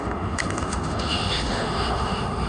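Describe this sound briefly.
Handling noise from a spinning rod and reel: a string of irregular sharp clicks and knocks.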